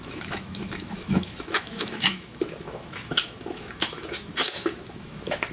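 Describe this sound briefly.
Close-miked biting, tearing and chewing of a tomahawk ribeye steak held by the bone: wet smacking and clicking mouth sounds.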